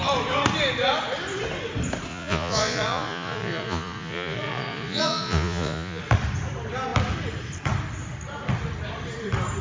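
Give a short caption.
Basketball game in a large gym: the ball bouncing on the court in repeated sharp thuds, with players' voices calling out over it.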